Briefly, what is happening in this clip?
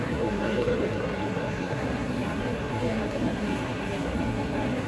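NYC Subway L train car heard from inside while running on the track.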